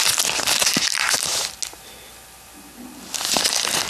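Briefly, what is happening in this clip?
Clear plastic shrink-wrap crinkling and tearing as it is pulled off a cardboard trading-card booster box. The wrap is hard to get open.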